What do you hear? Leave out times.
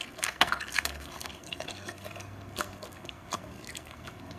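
Golden retriever lapping water from a plastic bucket with ice cubes in it: bouts of quick, splashy laps broken by short pauses.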